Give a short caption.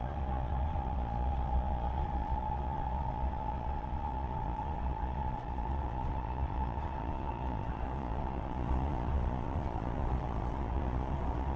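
Kawasaki C151 MRT train running at speed, heard from inside the carriage: a steady low rumble of wheels on rail with a high whine held throughout that drifts slightly upward.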